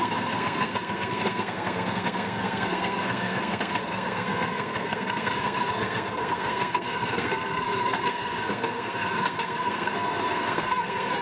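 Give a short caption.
Railroad motorcar running steadily along the track, heard from aboard: its small engine and the wheels on the rails make a continuous din with a steady high whine.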